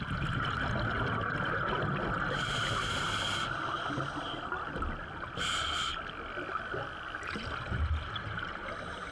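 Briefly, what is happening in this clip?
Underwater sound of a scuba diver breathing through a regulator.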